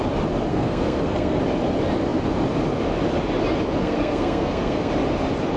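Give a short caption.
Moscow Metro 81-717/714.5A subway train running between stations, a loud steady rumble of wheels on the rails.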